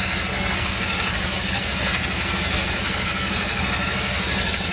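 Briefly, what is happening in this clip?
Large sawmill band saw running and cutting lengthwise through a big hardwood log: a loud, steady machine drone with a low hum and a constant hiss of the blade in the wood, without a break.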